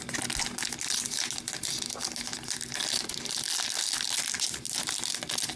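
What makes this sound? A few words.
foil wrapper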